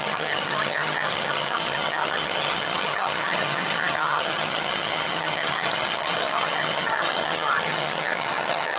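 People talking over the steady hum and constant high whine of an airliner's cabin as it taxis after landing.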